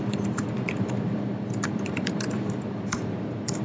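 Soft typing on a computer keyboard: quick, irregular key clicks as a line of text is typed into a terminal, then Enter pressed. One keystroke about three seconds in is sharper than the rest.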